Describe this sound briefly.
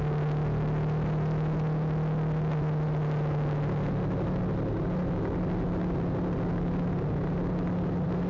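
Motorcycle engine running at a steady cruising speed, its note rising and falling a little as the throttle changes, under a loud, constant rush of wind noise.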